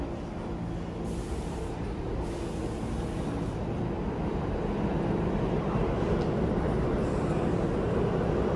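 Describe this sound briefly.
New York City Subway train running, a continuous rumble with a steady motor hum, growing steadily louder.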